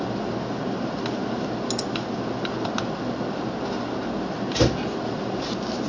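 Steady background hiss and low hum of a quiet room, with a few faint light clicks and one louder knock about four and a half seconds in.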